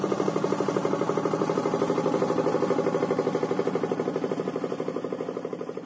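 Small boat engine running with a steady, rapid chug of about ten beats a second, fading out near the end.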